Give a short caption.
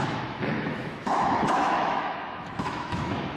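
Racquetball rally.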